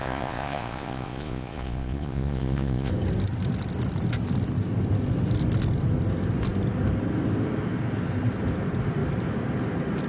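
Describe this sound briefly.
Car driving, heard from inside the cabin.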